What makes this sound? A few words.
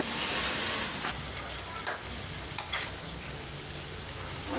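sizzling food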